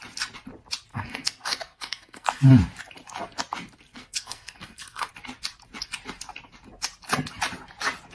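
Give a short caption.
Close-miked mouth sounds of a man eating raw chili peppers and stewed eggplant: wet smacking and crunchy chewing in quick irregular clicks.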